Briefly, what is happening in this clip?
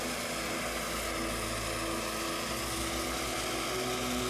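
Large scale radio-controlled helicopter, built as a Eurocopter EC135 with a fenestron tail rotor, flying low past. It gives a steady rush of rotor and engine noise with a faint hum running through it.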